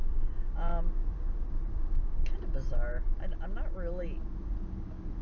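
Low road rumble inside a moving car's cabin, loudest for a moment at the start, with a woman's voice coming in briefly a few times.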